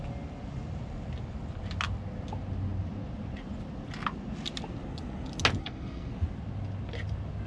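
Scattered light metallic clinks and clicks, a dozen or so, irregularly spaced, with one sharper click about halfway through: spark plugs and hand tools being handled, metal on metal.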